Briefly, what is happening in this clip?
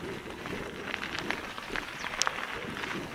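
Mountain bike tyres rolling over a wet gravel track: a steady crackle of grit and many small uneven clicks.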